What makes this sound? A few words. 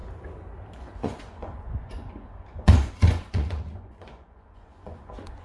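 door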